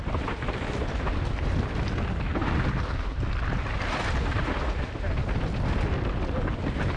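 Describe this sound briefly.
Wind buffeting a helmet-mounted camera's microphone at speed, with tyres crunching and a downhill mountain bike clattering and rattling over a rocky, gravelly trail in a steady stream of small knocks.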